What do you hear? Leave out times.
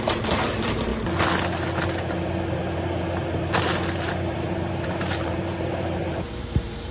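Hamburger patties cooking in an oiled frying pan on an induction cooktop: a steady hum and hiss with a few sharp clicks of the utensils and pan.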